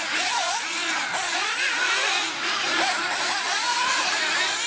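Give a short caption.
Several 1/8-scale nitro RC buggy engines whining and revving as the cars race round a dirt track, their pitches rising and falling over one another.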